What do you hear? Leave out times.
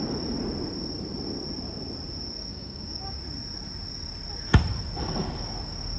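Aerial fireworks shells bursting.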